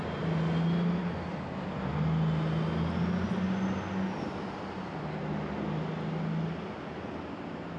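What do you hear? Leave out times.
Highway traffic: a steady rush of tyre noise, with the low drone of passing heavy vehicles swelling and fading several times.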